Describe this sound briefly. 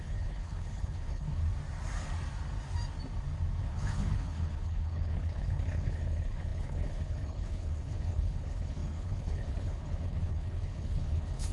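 Car driving along a road: a steady low rumble of road and engine noise, with a few brief swishes scattered through it.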